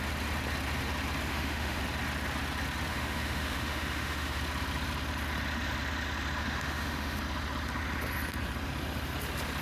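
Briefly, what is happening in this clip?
An engine running steadily, a low hum under a steady hiss, with a few faint clicks.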